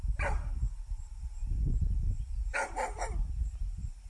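A dog barking back at its owner's call to leave: one bark about half a second in, then a quick run of barks near three seconds in.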